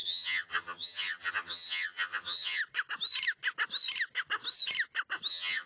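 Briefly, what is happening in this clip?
Grey francolin calling.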